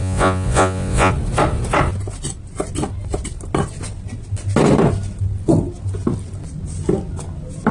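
Kitchen knife chopping a raw potato into cubes on a thick wooden cutting board: a string of sharp knocks, a few a second, with one heavier knock about halfway through, then lighter scattered taps.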